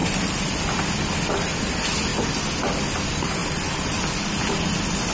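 Sliced onions, tomatoes and green chillies sizzling steadily in a frying pan on a low flame while a wooden spatula stirs them, with scattered small clicks through the hiss.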